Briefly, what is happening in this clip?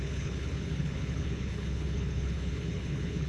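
Robin DR221 light aircraft's engine running at idle in the cockpit while its wheels rumble over grass during the landing roll. The rumble gets quieter in steps as the aircraft slows.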